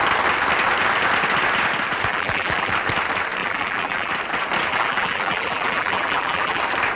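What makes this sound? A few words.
audience applause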